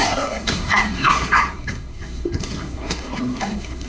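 A woman's short, high-pitched squeals of laughter, three quick ones about a second in, after a rustle of paper signs being flipped at the start.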